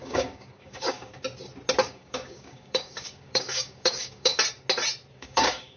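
A metal spoon scraping and clinking against a kadhai and a steel bowl as roasted gram-flour mixture is scraped out of the pan: about a dozen irregular clinks and scrapes, the last about five and a half seconds in.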